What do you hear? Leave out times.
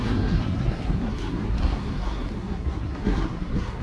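Düwag GT8S articulated tram heard from inside the passenger saloon while under way: a steady low rumble from the motors and running gear, with occasional clacks from the wheels on the track.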